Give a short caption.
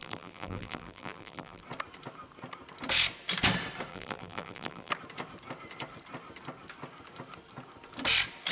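Moody sideshaft hit-and-miss engine, fitted with a new muffler, running.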